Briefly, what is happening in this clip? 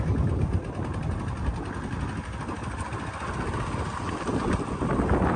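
Motorcycle engine running.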